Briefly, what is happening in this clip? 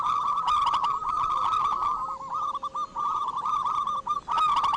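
Zebra doves (perkutut) cooing: a loud, continuous run of rapid trilled coos that never breaks.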